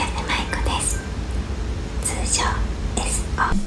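A woman whispering in short phrases, over a low steady hum that cuts off near the end.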